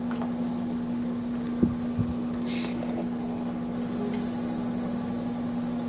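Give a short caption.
A steady low hum from a kitchen appliance, with a few light clicks and knocks of a spoon scooping seasoning out of a food processor bowl.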